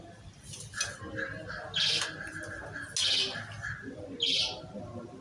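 Small bird chirping in short high calls, twice, with a thin steady tone between them. A single sharp click about three seconds in, amid soft handling noise.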